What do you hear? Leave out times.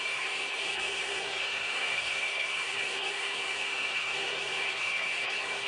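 Hose-fed spray gun spraying wood finish onto a ladder: a steady hiss of air with a constant whine from the air supply.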